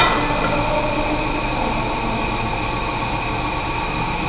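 Steady mechanical hum and hiss of gym background noise, with one short knock just after the start.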